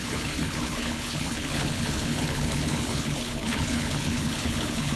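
Bathtub faucet running steadily, its stream pouring into a tub full of bubble-bath foam.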